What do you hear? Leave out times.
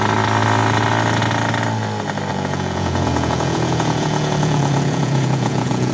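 1980 Evinrude 15 hp two-cylinder two-stroke outboard running shortly after a cold start. It starts at a steady idle.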